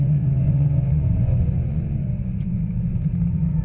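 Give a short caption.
BMW E46 M3's 3.2-litre straight-six engine, heard from inside the cabin, revving up and falling back again and again as the car is driven hard through an autocross cone course.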